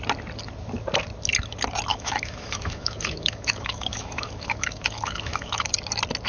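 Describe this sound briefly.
Close-miked chewing of chewy, saucy glass noodles and chicken: wet squelches and rapid mouth clicks.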